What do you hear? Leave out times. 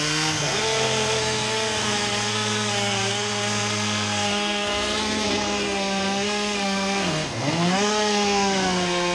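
Stihl two-stroke chainsaw running at high revs, its pitch dropping and climbing back up several times as the throttle is let off and opened again.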